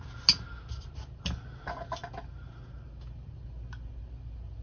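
A few sharp clicks and light knocks of small tools and metal gun parts being handled, the loudest about half a second in and another a second later, then fainter scattered ticks, over a low steady hum.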